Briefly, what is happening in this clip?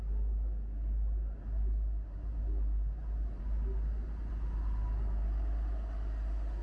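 Wind buffeting the microphone, a heavy low rumble that swells and dips in gusts, with faint whining tones over it.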